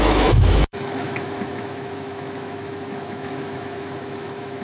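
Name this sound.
room tone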